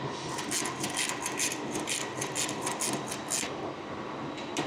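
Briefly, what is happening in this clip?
Lock wire being worked with safety-wire pliers at the CFM56-5B engine's oil filter housing.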